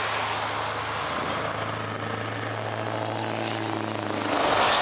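Scania truck engine running steadily as the rig rounds a bend, then a louder rush of noise near the end as it passes close by.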